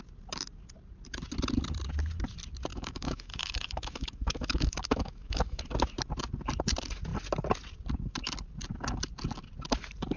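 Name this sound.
plastic welder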